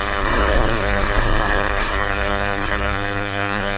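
Steady electrical hum with a buzzy edge, unchanging throughout.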